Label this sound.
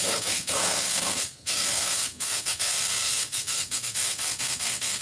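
spray gun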